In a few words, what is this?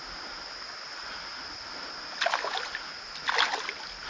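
water splash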